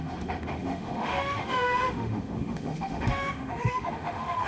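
An animal calling several times in pitched, drawn-out calls, the longest lasting about a second, a little after a second in.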